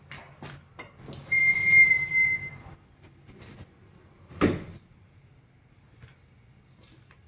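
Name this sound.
squeak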